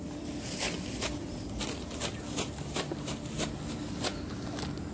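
Footsteps scuffing and crunching on gritty asphalt, a sharp step about twice a second, over a steady low hum.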